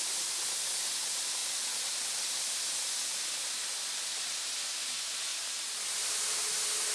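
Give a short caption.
KATO N-gauge E4 series Shinkansen model train running along the track: a steady, loud hiss of small wheels rolling on rail.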